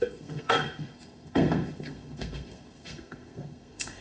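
A few clicks and knocks of kitchen things being handled, the loudest a heavier knock about one and a half seconds in, as the stainless-steel Thermomix mixing bowl and spatula are put down.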